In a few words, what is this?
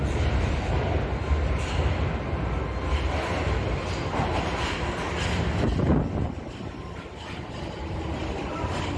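subway train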